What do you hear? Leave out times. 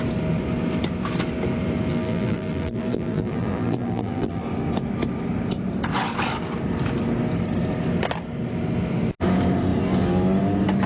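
A steady engine hum in the background, with frequent clinks and scrapes of a tapered roller bearing being handled and washed in a metal pan.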